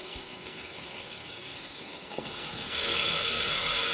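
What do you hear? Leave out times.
Band sawmill running, its blade cutting teak with a steady high-pitched squeal.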